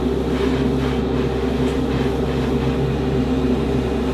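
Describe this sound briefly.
Airbrush compressor running with a steady motor hum, with a high hiss of air from the airbrush that stops and starts again several times as the trigger is worked.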